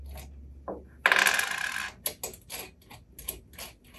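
Small metal nuts being unscrewed from the screws of a stainless pump bracket and handled: a brief rasping noise a little over a second in, then a run of light metallic clicks and taps.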